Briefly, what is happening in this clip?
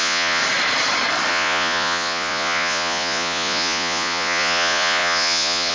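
Helicopter on the ground with its turbine engine running and main rotor turning: a steady rush of rotor noise with a high turbine whine.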